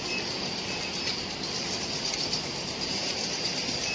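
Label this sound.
labeling machine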